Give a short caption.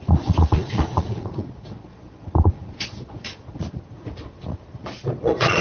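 Kitchen handling sounds: a metal spoon clinking against a glass mixing bowl and containers being knocked and set down on a steel worktop, as scattered clicks and knocks with a few louder rustling bursts.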